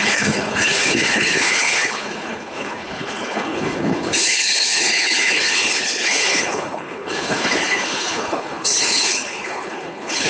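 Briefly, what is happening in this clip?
Iron ore train's freight wagons rolling slowly, steel wheels squealing against the rails in several separate stretches over a steady rumble.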